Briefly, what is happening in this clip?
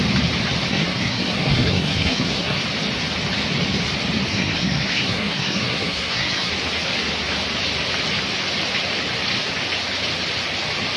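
Heavy rain pouring down steadily.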